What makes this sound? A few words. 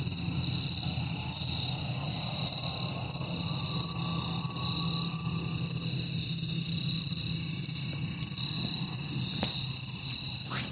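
cricket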